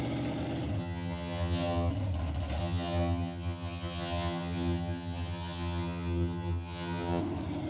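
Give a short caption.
A gasser drag car's 392-cubic-inch V8 running loud.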